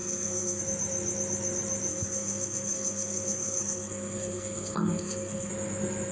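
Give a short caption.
Kitchen knife slicing through a homemade chicken pepperoni log, its blade knocking the plastic cutting board.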